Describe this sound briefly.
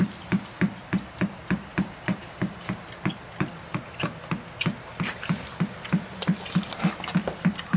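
Footsteps and scattered knocks on wooden stairs.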